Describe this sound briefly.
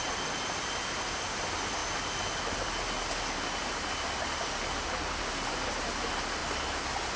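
A steady, even hiss with no speech.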